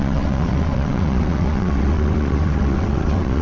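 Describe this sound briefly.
Steady low rumble of an Airbus A320's passenger cabin in flight: engine and airflow noise.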